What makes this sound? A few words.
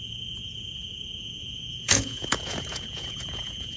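bow shot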